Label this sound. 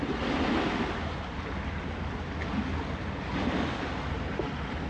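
ocean waves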